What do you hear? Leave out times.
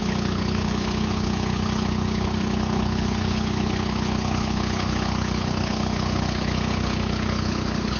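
Boat engine running steadily.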